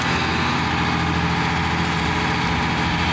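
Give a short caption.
Boat engine running at a steady drone, even and unchanging, with the rush of wind and water over it.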